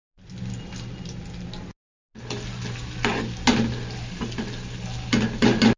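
Sliced onions sizzling as they fry in hot oil in a non-stick kadai, stirred with a metal spatula that clicks and scrapes against the pan, with the loudest knocks about three and a half seconds in and near the end. The hiss drops out into dead silence twice for a moment.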